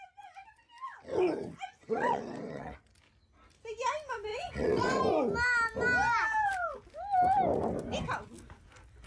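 A dog vocalizing close to the microphone while being lifted off a trampoline: a thin whine near the start, then a run of loud, rising-and-falling howl-like calls in the middle, with scuffling between.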